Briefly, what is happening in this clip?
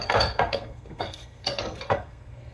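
Irregular metal clicks and clinks as a spring-loaded splined shaft is worked out of a Honda GL1200 Goldwing engine case, the shaft and spring knocking against the housing.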